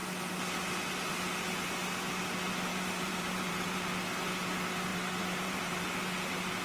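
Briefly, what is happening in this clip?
An engine running steadily with a deep hum, under a steady hiss.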